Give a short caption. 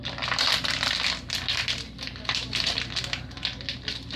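Plastic Skittles wrapper crinkling in the hands, in irregular bursts.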